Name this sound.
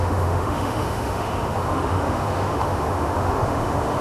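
outdoor ambience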